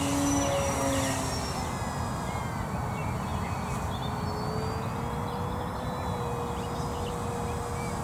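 Durafly Tundra RC plane's electric motor and propeller running overhead: a thin whine whose pitch drifts slowly up and down as the plane flies.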